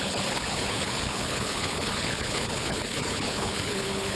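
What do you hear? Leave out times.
Onboard sound of an open-cockpit race car at speed: the engine runs at a steady high note, shifting slightly in pitch now and then, under heavy wind rush on the microphone.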